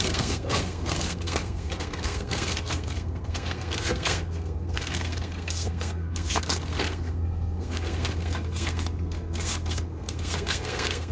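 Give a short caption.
Plastic bag of potting soil crinkling and rustling as it is handled, gathered and rolled shut, with a steady low hum underneath.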